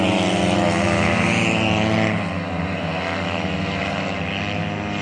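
Several 125cc and 150cc youth speedway motorcycles racing round the track at high revs, their engines blending into one loud buzz whose pitch wavers as the riders work the throttle. The sound eases slightly about halfway through.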